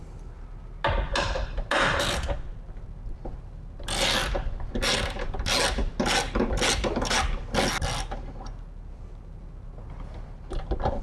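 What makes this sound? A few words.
ratchet wrench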